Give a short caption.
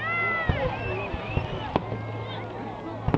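Fireworks display: aerial shells bursting in sharp bangs, about four of them.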